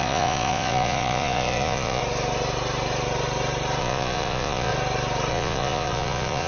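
Small single-cylinder engine of a 7 hp walk-behind tractor running steadily under load as it pulls a furrowing plough through soil, not labouring.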